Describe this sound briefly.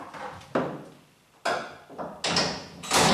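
Knocks and clatter of metal parts and hand tools as a car body is stripped down.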